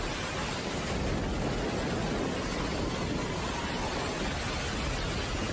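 Steady rain falling, a dense even hiss with no separate drops or pauses standing out.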